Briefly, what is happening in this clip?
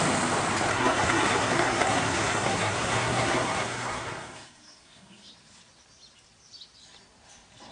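Diesel engine of a small crawler dozer running at a steady pitch that shifts up and down a few times.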